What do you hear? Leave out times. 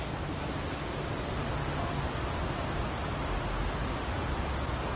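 Steady low hiss of room noise, with a few faint brief rustles as fingers handle wet hair.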